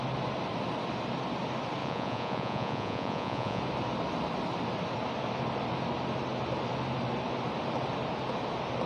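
Steady background noise with a low hum, even and unchanging throughout; no separate chalk strokes or knocks stand out.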